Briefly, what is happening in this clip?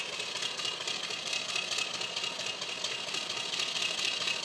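British Rail Class 50 diesel locomotive's English Electric V16 engine.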